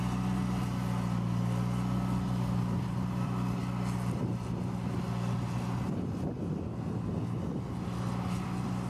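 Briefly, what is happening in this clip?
Liebherr L538 wheel loader's diesel engine working hard as it drives up and across a grass silage clamp.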